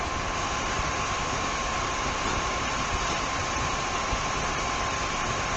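Steady hiss with a thin, constant high-pitched tone running through it: the recording's background noise, with no distinct sound standing out above it.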